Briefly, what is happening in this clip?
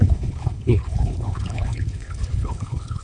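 Water trickling and dripping out of a fine-mesh hand net just lifted from shallow muddy water.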